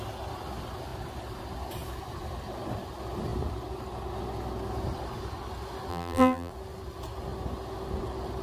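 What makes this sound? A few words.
heavy machinery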